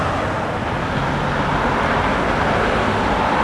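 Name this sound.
vehicle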